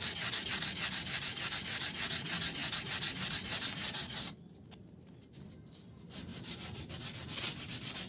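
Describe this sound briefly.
Coarse 40-grit sandpaper scrubbed rapidly back and forth along a steel knife-sharpening rod, scouring rust off the shaft.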